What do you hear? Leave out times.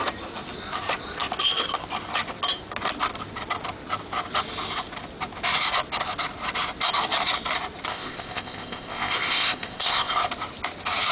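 Black lens adapter tube being fitted and twisted by hand onto the lens barrel of a Nikon Coolpix P500: a run of short scraping, clicking strokes in clumps, ending in a quick even series of about eight.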